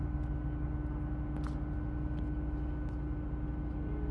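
Hitachi class 800 bi-mode train running on its underfloor diesel engines as it pulls away, heard from inside the carriage: a steady low drone with a constant hum above it and a single faint click partway through.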